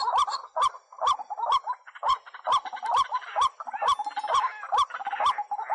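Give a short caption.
White-breasted waterhen calling.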